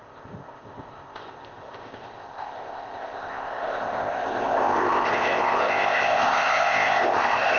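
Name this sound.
train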